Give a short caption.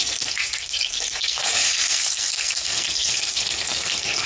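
Frozen chips frying in a pan of oil, a steady crackling sizzle. The oil is still a little cold, not yet fully hot for frying.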